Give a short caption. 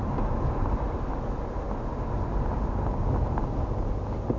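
Car driving heard from inside the cabin: a steady low rumble of engine and tyres on the road.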